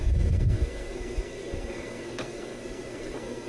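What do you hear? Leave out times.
Cordless drill boring holes into the wooden frame of a raised bed.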